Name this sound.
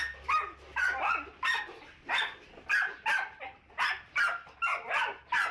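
dog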